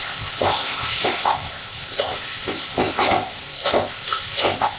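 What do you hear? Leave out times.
A long steel spoon stirs and scrapes vegetables frying in oil in a stainless steel pot, clinking against the pot in quick, irregular strokes over a steady sizzle.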